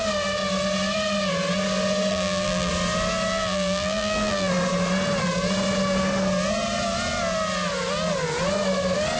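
Electric motors of a radio-controlled model running with a steady whine, its pitch wavering up and down with the throttle; the dips are deepest near the end.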